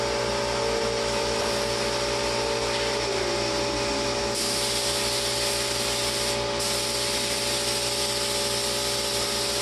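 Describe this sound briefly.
Lacquer spray gun hissing in long bursts as the trigger is pulled and released, over the steady hum of a motor.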